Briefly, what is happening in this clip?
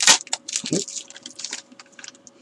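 Foil wrapper of a Donruss Optic football card pack crinkling and tearing open as the cards are pulled out.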